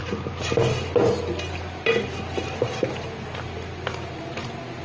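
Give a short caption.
Wooden spoon stirring mutton and fried bitter gourd in an aluminium pot, scraping and knocking irregularly against the pot, with a light sizzle from the hot ghee.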